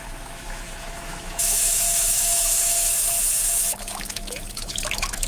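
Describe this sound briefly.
Running water.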